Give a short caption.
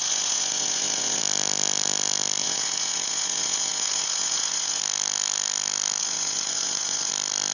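Relay ignition coil driver running: a steady electrical buzz with a strong hiss, as the relay chatters and the ignition coil throws high-voltage arcs.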